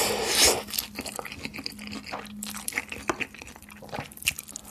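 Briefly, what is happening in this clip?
Close-miked eating sounds of spicy sauce-glazed fried chicken and rice.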